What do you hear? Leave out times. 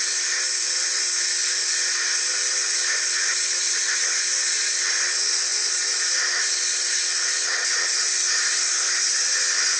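Foredom bench lathe spinning a wet core drill against a hard stone blank: a steady high-pitched whine and grinding, played at triple speed.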